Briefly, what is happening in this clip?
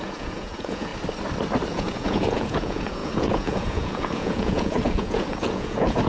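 Mountain bike riding down a rough forest trail: tyres rolling over dirt and stones, with many small clicks and knocks from the bike, and wind on the microphone.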